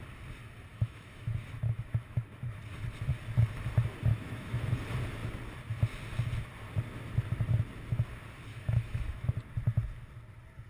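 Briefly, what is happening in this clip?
Skis hissing and scraping over snow on a downhill run, the rushing swelling and fading with each turn. Wind buffets the camera microphone, adding an uneven low rumble with frequent sudden thumps.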